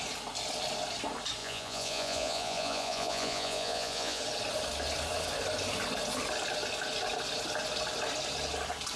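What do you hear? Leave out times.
A bathroom tap running steadily into a sink, with splashing as shaving lather is rinsed off the face with the hands, and a few small sharp knocks.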